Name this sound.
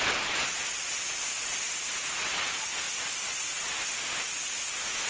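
spray gun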